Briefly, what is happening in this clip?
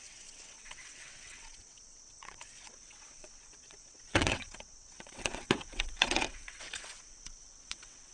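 A thin stream of water poured over a large faceted blue gem held in the hand, pattering and trickling off it onto wet soil.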